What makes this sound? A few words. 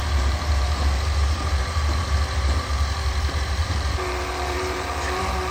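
skid steer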